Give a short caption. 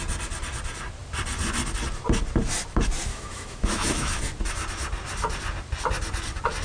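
Pencil lead scratching across paper in cursive handwriting.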